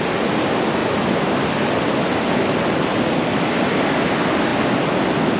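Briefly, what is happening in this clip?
Ocean surf washing in steadily, with a couple of waves swelling louder.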